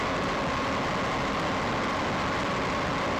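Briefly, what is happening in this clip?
Microlight trike's engine running at a steady speed, heard through heavy wind rush in the open cockpit. The engine's steady hum stays unchanged throughout.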